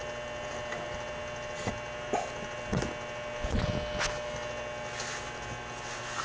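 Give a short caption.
Steady electrical hum.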